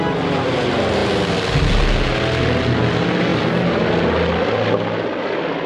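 Grumman F7F Tigercat's twin Pratt & Whitney R-2800 radial engines and propellers running loud in a low flyby. The sound cuts off suddenly near the end.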